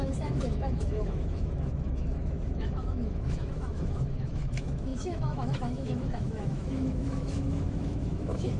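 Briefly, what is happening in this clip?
Steady low rumble of engine and road noise inside a moving vehicle's cabin, with quiet voices talking on and off over it.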